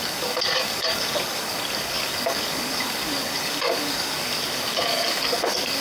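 Light plastic clicks and taps from a small homemade toy foil kayak as its hull and thin struts are handled. A handful of separate clicks come at irregular intervals.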